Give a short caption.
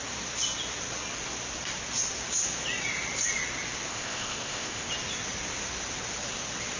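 Forest ambience: a steady high insect drone.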